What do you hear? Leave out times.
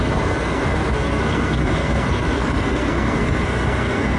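A vehicle travelling along a paved road, heard from on board: a steady running rumble with road noise.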